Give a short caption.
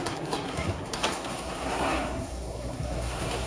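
Liebherr LH40 scrap material handler working with its grab: a steady engine and hydraulic hum under repeated, irregular clanking and rattling of steel scrap as the grab picks up and shifts parts of a scrapped fork truck. The clatter swells several times.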